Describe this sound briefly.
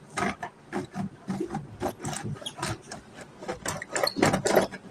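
Hand-pulled cord vegetable chopper being worked.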